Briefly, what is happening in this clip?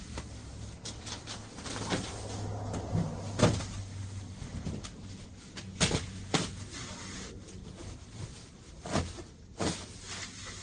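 Scattered rustling, crackling and light knocks of dry grass and weeds being pulled up and handled by gloved hands.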